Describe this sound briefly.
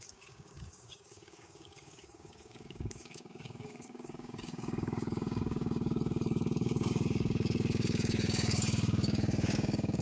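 A motorcycle passing close by.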